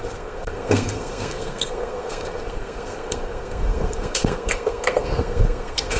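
Scattered light clicks and taps of small hand tools being handled on a repair bench, with one sharper click about four and a half seconds in.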